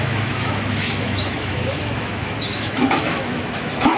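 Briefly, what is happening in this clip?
A metal ladle knocking and clinking against a steel stockpot and ceramic bowls as broth is served, a few separate clinks over a steady background rumble and voices.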